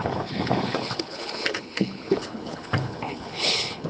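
Wind buffeting the microphone and choppy water slapping against a small fishing boat's hull, with a few light clicks and knocks and a short hissing burst near the end.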